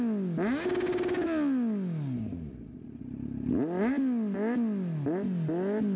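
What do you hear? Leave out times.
Kawasaki Z900 inline-four with an Akrapovic exhaust, revved in a run of quick blips that rise and fall back to idle.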